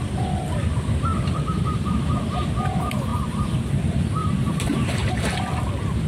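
Birds calling, with cooing doves, including a fast run of short repeated notes in the first half, over a steady low rumble. A single sharp click a little before the end is the loudest sound.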